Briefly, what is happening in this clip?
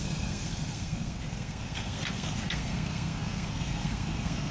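Road traffic of motorcycles and small vehicles crossing a railway level crossing.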